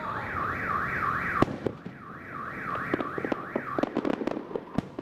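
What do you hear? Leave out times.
Aerial fireworks bursting in a string of sharp bangs.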